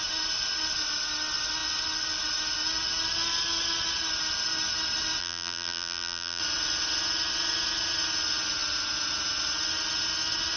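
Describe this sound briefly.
BetaFPV Pavo360 cinewhoop in flight: its brushless motors and ducted propellers give a steady whine.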